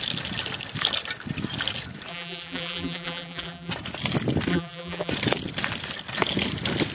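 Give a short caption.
Bicycle riding over a rough dirt track: tyres crunching on the dirt and gravel, with irregular rattles and knocks from the bike over bumps.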